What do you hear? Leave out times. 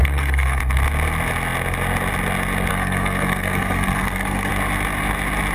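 Quad bike engine running under way, its pitch stepping up and down with the throttle.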